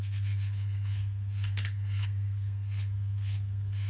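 Sanding stick rasping back and forth over the balsa wood tail of a laser-cut model aeroplane, in even strokes about two a second. A steady low hum runs underneath.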